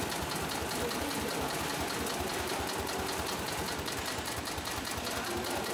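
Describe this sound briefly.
Heavy-duty long-arm zigzag sail-making sewing machine (9366HM) stitching a zigzag seam through thick layered fabric, its needle strokes coming fast and even.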